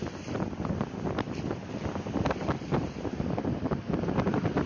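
Wind buffeting the microphone in irregular gusts, over water rushing and splashing past the hulls of a small trimaran under sail.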